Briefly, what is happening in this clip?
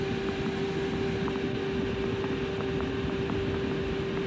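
Steady drone of a boat's engine, a constant hum over a low rumble.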